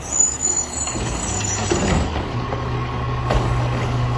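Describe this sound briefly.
Autocar WXLL front-load garbage truck with a McNeilus Pacific body and Curotto Can at work: engine running.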